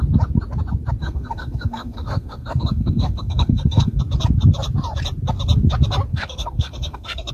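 Chukar partridge calling, a rapid run of short clucking notes several times a second, over gusty wind rumbling on the microphone.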